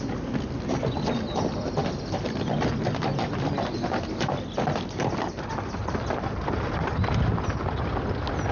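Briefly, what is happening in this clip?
Hooves of a pair of horses drawing a carriage clip-clop along a dirt track.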